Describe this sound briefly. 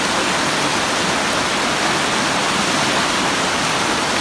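Wide river rushing steadily through shallow, rocky white-water rapids.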